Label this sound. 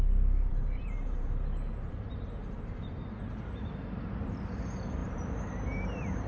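outdoor ambience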